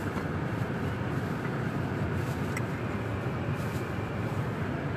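Steady car cabin noise: the low rumble of the road and engine heard from inside the car, with a few faint ticks.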